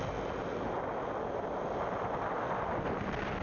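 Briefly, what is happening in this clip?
Small boat's engine running steadily under way, with the rush of water from the wake and wind on the microphone.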